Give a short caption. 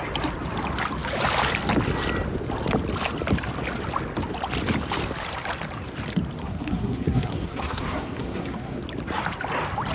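Wind buffeting a phone's microphone on open sea, with small waves lapping and splashing against a kayak hull.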